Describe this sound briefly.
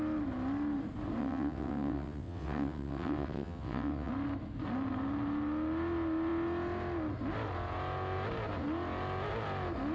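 Racing jet boat's engine running hard, heard from on board.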